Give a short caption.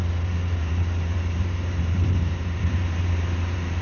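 Boat engine running steadily under way: a loud, even low drone.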